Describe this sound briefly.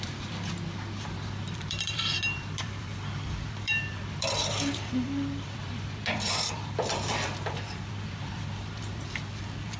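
Stainless steel barbecue tongs clinking and scraping against the grill grates and a ceramic plate as grilled prawns are lifted off.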